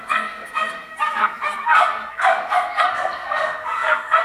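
Shetland sheepdog barking rapidly and repeatedly while running an agility course, short high-pitched barks about three a second.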